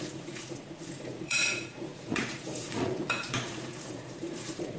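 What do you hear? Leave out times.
Mashed potato and tuna being mixed by hand in a glass bowl: soft squishing, broken by a few sharp clinks against the glass.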